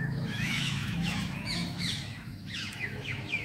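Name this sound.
bird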